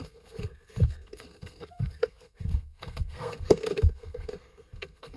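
A child's feet thumping and stomping on the floor as he jumps and dances, in an irregular run of thuds about two a second.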